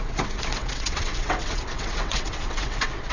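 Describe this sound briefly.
Heavy rain pelting a vehicle's roof and windshield, heard from inside the cab: a steady, dense crackle of drops.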